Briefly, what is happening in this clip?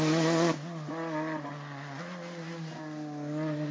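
Hyundai i20 R5 rally car's turbocharged four-cylinder engine revving hard through the gears, the revs rising and falling with each shift.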